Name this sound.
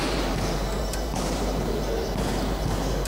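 ball bounce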